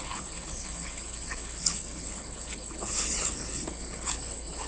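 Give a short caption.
Steady high-pitched drone of insects, unbroken throughout, with scattered soft clicks and smacks of someone eating by hand close to the microphone.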